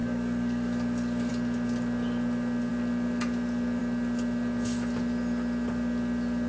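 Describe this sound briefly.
Microwave oven running, a steady electrical mains hum with a few faint clicks.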